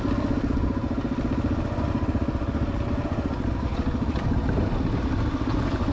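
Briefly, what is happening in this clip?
Kawasaki KLR 650's single-cylinder four-stroke engine running steadily at a fairly even speed as the motorcycle rides a rough dirt trail, its pitch wavering a little with the throttle.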